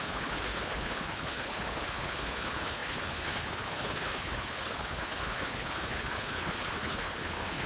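Turbulent whitewater of a standing river wave rushing in a steady, unbroken roar.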